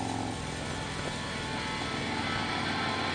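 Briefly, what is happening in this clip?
Harley-Davidson V-twin motorcycle engine on the move, picked up by a phone in the rider's backpack.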